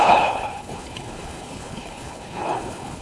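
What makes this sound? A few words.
breathing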